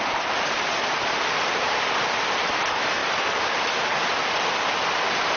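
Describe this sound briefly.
Heavy hail falling with rain: a dense, steady rush of hailstones striking the ground and roofs.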